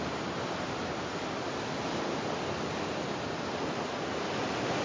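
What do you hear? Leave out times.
Heavy post-storm surf breaking on a rocky shore.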